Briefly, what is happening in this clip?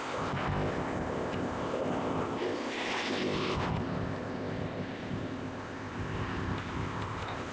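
Surf breaking and washing up the sand, with wind buffeting the microphone.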